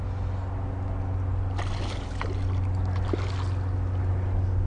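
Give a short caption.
Hooked fish thrashing at the water's surface on a fishing line, a series of short splashes, over a steady low hum.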